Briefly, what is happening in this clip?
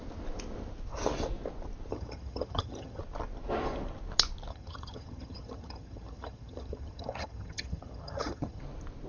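Close-up eating sounds of a person eating rice and lentil dal with chicken by hand: chewing and wet mouth noises, with fingers mixing the food on a metal plate.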